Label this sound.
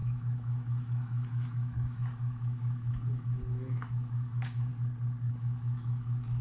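plastic packaging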